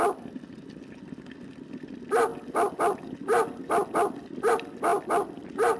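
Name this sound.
dog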